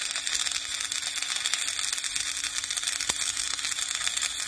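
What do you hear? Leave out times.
Stick-welding arc burning a 5/32-inch 7014 electrode.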